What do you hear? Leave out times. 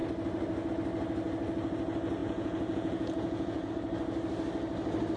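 A small wooden river boat's engine running steadily at an even pitch, heard from on board.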